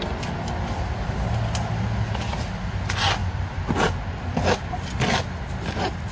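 A rake scraping and dragging old litter across the chicken coop floor in repeated short strokes, most of them in the second half, over a steady low rumble.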